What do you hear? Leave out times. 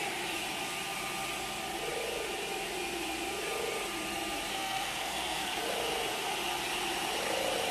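Steady whirring hum of a small electric motor.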